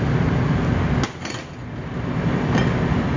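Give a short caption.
Steady low background hum, with a few light clicks and clinks of a small knife against a ceramic bowl as tomato seeds and pulp are scraped out of the wedges.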